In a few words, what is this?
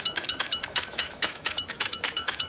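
percussion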